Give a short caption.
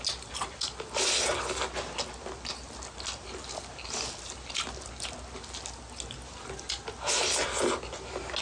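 A person chewing and eating rice and pork by hand, with many short wet smacks and clicks of the mouth throughout.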